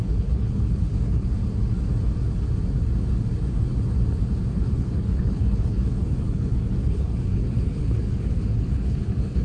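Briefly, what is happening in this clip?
Airbus A380 cabin noise in flight: a steady low rumble of the engines and the airflow, heard from inside the cabin at a window seat.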